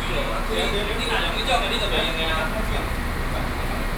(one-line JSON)
{"title": "Neihu, Taipei - gallery's entrance", "date": "2013-07-09 16:45:00", "description": "In the gallery's entrance, Workers are repairing the door, Traffic Noise, Sony PCM D50 + Soundman OKM II", "latitude": "25.08", "longitude": "121.57", "altitude": "10", "timezone": "Asia/Taipei"}